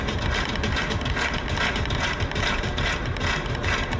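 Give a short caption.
Car driving, heard inside the cabin: steady low tyre and engine rumble.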